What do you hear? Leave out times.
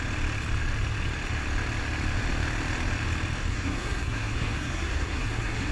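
Single-cylinder Honda ATV engine running steadily under way, with wind noise over the microphone.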